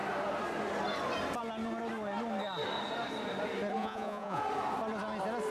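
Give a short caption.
Overlapping shouts and chatter of players, coaches and spectators, echoing in an indoor pool hall.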